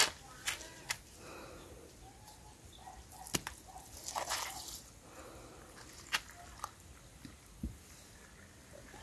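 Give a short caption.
Water splashing and dripping as a hand works in a small pot of water.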